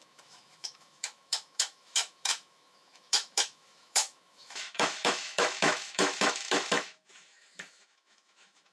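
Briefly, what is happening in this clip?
Ratchet socket wrench clicking as it is worked to loosen a fitting on a Truma Therme water heater's plastic tank: scattered single clicks.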